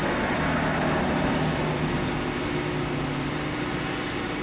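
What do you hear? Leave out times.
Colored pencil shading on paper over a steady low background hum.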